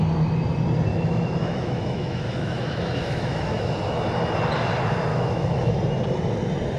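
Twin AL-31F turbofan engines of a Sukhoi Su-27 Flanker running at taxi power: a steady, loud jet rush with a high whine that slowly falls in pitch.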